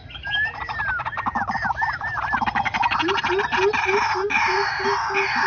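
White-breasted waterhens calling. A run of about six arching notes that rise and fall comes first, then from about halfway a harsh rasping chorus over a short low hoot repeated about four times a second.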